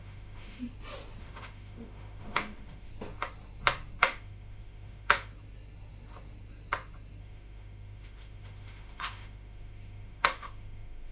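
Kitchen utensils knocking and clicking against dishes or a board: about half a dozen irregular sharp knocks, with a steady low hum underneath.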